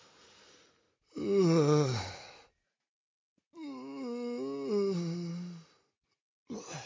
AS012949 disdain
voice of user AS012949
aversion, contempt, despisement, despite, despitefulness, disdain, disgust, human, loathing, male, man, repugnance, repulsion, revulsion, scorn, vocal, voice, wordless